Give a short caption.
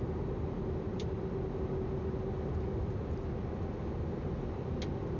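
Steady engine drone and road rumble heard inside a container truck's cab while driving.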